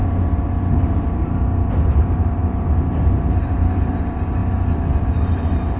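An R143 subway car running along elevated track, heard from inside the car: a steady low rumble with a few steady tones humming over it.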